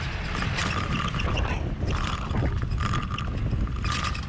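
A heavy-duty tow truck's engine rumbling under way, with short metallic clanks and rattles about once a second from the wrecker's loose chains and wheel-lift hardware.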